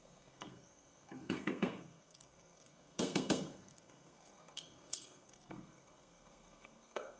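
Wooden spoon scraping and knocking against an aluminium soup pot as the soup is stirred and the spoon lifted out: a few separate scrapes and knocks, with short light clinks, the sharpest about four and a half seconds in.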